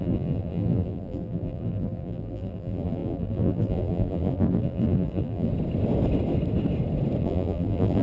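Wind buffeting the microphone of a camera on a bicycle descending at speed: a loud, rumbling rush that eases a little about one and a half to two and a half seconds in.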